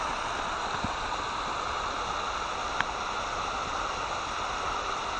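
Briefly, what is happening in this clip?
Steady rush of water falling over a low spillway into a pool.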